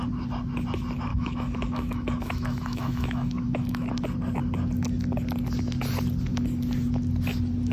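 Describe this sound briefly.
Mother dog licking a newborn puppy clean: many soft, irregular wet clicks over a steady low hum.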